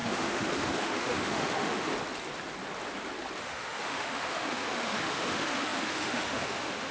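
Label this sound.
sea surf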